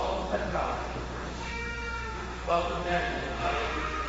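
A faint, fairly high-pitched voice in three short stretches whose pitch rises and falls.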